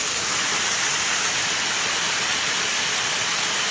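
Small ornamental waterfall tumbling over rocks into a pond: a steady, even rush of falling water that sets in suddenly at the start.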